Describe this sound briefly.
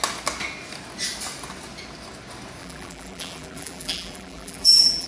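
A corella chewing and tearing at a cardboard box and paper straws with its beak: a steady run of small crunches and clicks.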